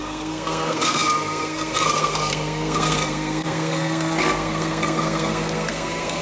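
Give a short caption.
Panasonic electric juicer's motor running with a steady whine while celery stalks are fed down the chute and shredded, with several sharp crunches as the stalks hit the cutter.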